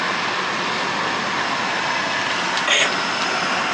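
A steady hiss of outdoor background noise, with one brief sharp clatter about three seconds in.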